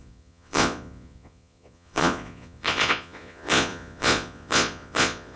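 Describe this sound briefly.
Blacksmith's hand hammer striking red-hot steel on an anvil, drawing out the bar: four spaced blows.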